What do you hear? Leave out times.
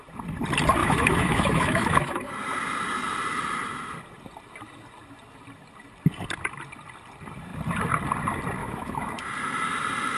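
Scuba diver breathing through a regulator close to the camera.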